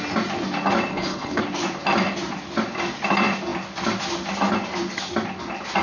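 9 hp Economy single-cylinder hit-and-miss engine running, its flywheels spinning. It makes a rhythmic metallic clatter of clicks and knocks, with a stronger knock about once a second.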